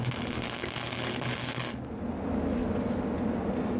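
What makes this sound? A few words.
MIG welder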